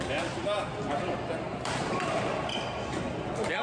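Badminton racket hits on a shuttlecock: two sharp cracks about two seconds in, a fraction of a second apart, over voices in the hall. Near the end there is a louder gliding squeak.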